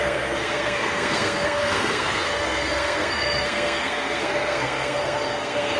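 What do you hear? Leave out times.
Bissell ProHeat 2X Revolution upright carpet cleaner running as it is pushed back and forth over shag carpet. The motor holds a steady whine over the rushing noise of suction through the wet pile, swelling slightly with each stroke.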